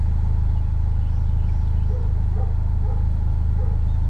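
A dog giving four short whimpering cries over a steady low rumble.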